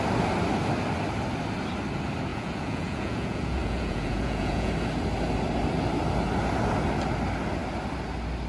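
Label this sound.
ocean waves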